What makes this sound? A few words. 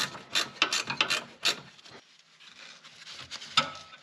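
ratchet wrench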